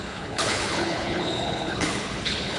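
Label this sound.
badminton racket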